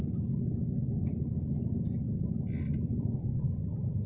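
Sailboat's inboard engine running steadily, a low rumble heard from on board, with a few brief clicks over it.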